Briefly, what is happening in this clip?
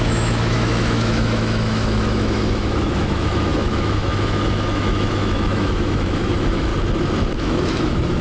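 Scooter engine running under way.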